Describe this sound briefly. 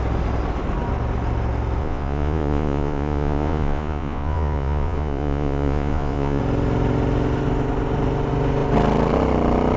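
Royal Enfield Interceptor parallel-twin engine, bored out to 865cc and breathing through high-flow headers and mufflers, running steadily under way in sixth gear.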